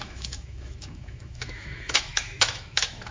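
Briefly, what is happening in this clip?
Irregular small metallic clicks and taps as a throttle cable end and its retaining clip are worked by hand onto the throttle linkage of a 1974 Johnson 9.9 hp outboard that is not running.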